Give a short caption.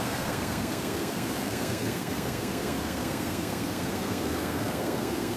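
Wild, rain-swollen stream pouring over rock in a small waterfall: a loud, steady rush of churning whitewater.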